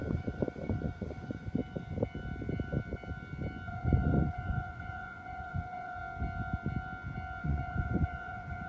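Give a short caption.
Japanese railway level-crossing warning bell ringing steadily, the crossing signal active with its barriers down. Irregular low rumbling runs underneath.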